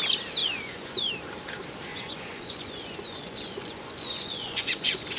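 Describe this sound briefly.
Small songbirds singing in repeated bursts: high, rapid trills and quick falling notes, phrase after phrase.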